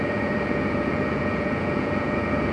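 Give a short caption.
Steady background hum and hiss with a few faint steady tones, unchanging throughout, with no distinct clicks or knocks.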